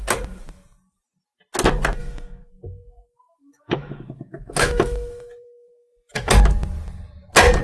The sound of pressing buttons on an old cassette player
Casette, Click